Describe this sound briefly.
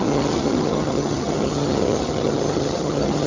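Loaded timber wagons of a diesel-hauled freight train rolling past close below, a steady rumble of wheels on rail with faint high-pitched wheel squeal coming and going.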